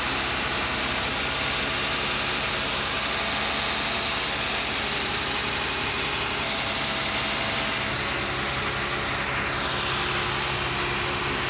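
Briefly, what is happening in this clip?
Tadano mobile crane's diesel engine running steadily while it hoists a precast concrete block, with a constant high hiss over the engine note.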